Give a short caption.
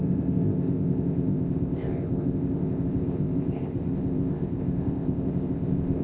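Steady cabin noise of an Embraer E175 in flight, heard from inside the passenger cabin: an even, deep rush of airflow and its two GE CF34-8E turbofan engines, with no change in level.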